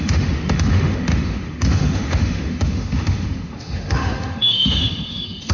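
Volleyballs bouncing on a wooden sports-hall floor and being hit, a string of sharp thuds with some echo from the hall, under players' voices. A brief high squeal sounds about four and a half seconds in.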